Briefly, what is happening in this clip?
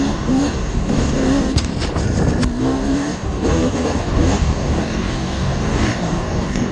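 Dirt bike engine revving up and down as the rider accelerates and backs off along a trail, heard close from the rider's helmet.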